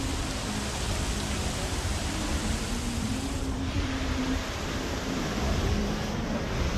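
Steady rushing hiss of fountain jets spraying and splashing into a lagoon, with a low hum underneath. The hiss dulls briefly about three and a half seconds in.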